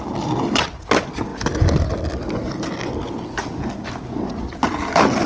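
Skateboard wheels rolling over rough concrete, with several sharp clacks of the boards. The loudest clacks come about half a second in and again near the end.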